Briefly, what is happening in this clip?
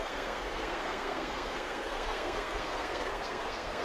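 A shallow river running fast over a stony riffle: a steady rush of flowing water.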